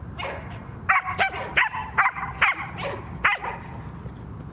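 Border collie barking: a run of about eight short, sharp, high barks, most of them packed together in the middle few seconds.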